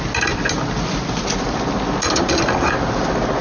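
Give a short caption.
Metal parts of a Turbosmart turbo wastegate actuator (coil spring, pushrod, diaphragm cap and housing) clinking, knocking and scraping on a worktop as they are handled and put back together. A dozen or so short, scattered clinks and brief rubs with quiet between them.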